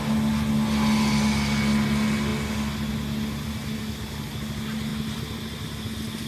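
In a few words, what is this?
vehicle engine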